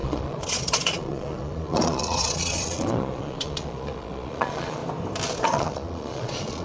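Small metal clatter from speaker parts being handled: several short bursts of clinks and rattles as a loudspeaker driver with a steel magnet can is picked up and moved and hardware is reached for, over a low steady hum.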